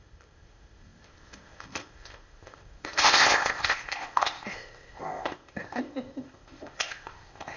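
Thin plastic water bottle crackling and crinkling as it is drunk from, in irregular bursts, the loudest a little after two and a half seconds in.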